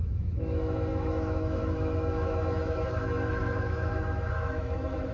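Train air horn sounding one long, steady, multi-note blast that starts about half a second in, heard from inside a moving car over the car's low road rumble.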